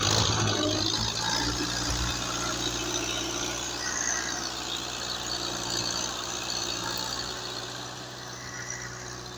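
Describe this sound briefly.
Belarus 510 tractor's diesel engine running steadily under load while pulling a tine cultivator through dry soil.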